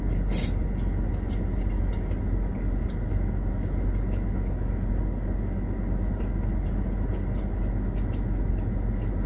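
Steady low hum inside a car's cabin with the engine running, and a brief crunch of a bite into fried chicken about half a second in, followed by quiet chewing.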